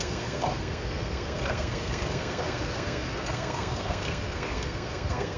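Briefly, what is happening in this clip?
Hot water being poured into a measuring cup, a steady pour with a few light clinks.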